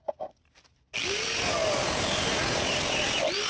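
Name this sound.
power tool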